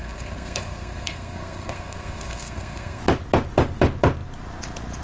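Trading cards and a hard plastic card holder handled at a tabletop: five quick, sharp taps a little past the middle, over a faint steady hum.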